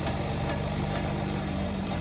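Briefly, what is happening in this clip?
Excavator-mounted vibratory pile hammer running continuously, a loud, steady rapid rattle as it vibrates a pile into the soil. Under it is a low engine and hydraulic hum that shifts in pitch a few times.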